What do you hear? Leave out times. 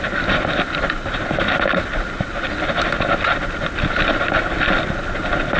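Mountain bike riding over a bumpy dirt and grass trail.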